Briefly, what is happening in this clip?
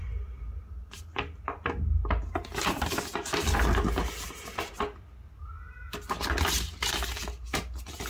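Hands handling a paper instruction booklet and a cardboard product box: paper rustling and rubbing with many light clicks and taps.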